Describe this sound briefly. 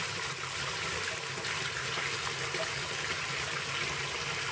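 Bath tap running into a filling bathtub: a steady rush of pouring water, with a hand holding a bubble bar in the stream.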